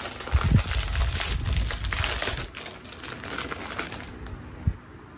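Plastic chip bag being pulled open and crinkled in the hands, a dense crackling that eases off about four seconds in.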